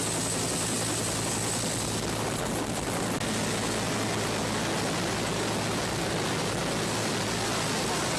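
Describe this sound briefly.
Turbine police helicopter running on the ground.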